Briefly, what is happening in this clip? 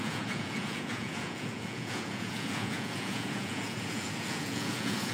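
Freight train wagons rolling past, steel wheels clattering over the rail joints in a continuous rumble.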